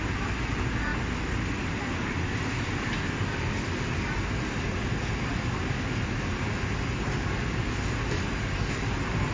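Steady hum and hiss of a Taipei Metro C371 train standing at an underground platform with its doors open, even and unchanging, with no distinct events.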